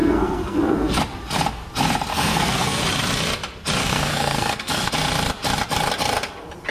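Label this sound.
impact wrench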